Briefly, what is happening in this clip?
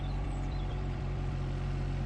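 Digger's diesel engine running steadily, with a faint steady whine above the low drone.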